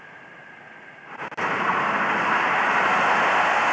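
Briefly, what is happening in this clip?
A British Rail Class 47 diesel-electric locomotive hauling passenger coaches passes close at speed: a loud, steady rush of engine and wheel-on-rail noise.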